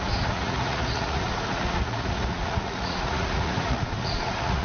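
Steady background noise with a low hum running under it, at about the loudness of the speech around it.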